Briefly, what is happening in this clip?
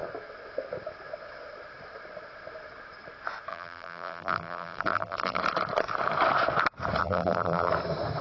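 A scuba diver breathing through a regulator, heard underwater.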